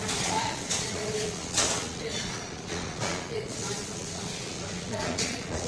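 Indistinct background voices and clatter in a fast-food restaurant dining area, with short knocks and rustles throughout.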